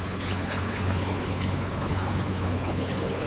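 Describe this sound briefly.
A motor vehicle engine running steadily with a low hum.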